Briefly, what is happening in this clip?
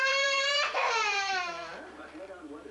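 Toddler crying loudly in high-pitched wails.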